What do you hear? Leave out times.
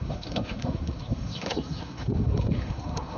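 Scattered light clicks and clinks from the line head of a wheeled string trimmer being handled as its trimmer line is replaced, over a low rumble.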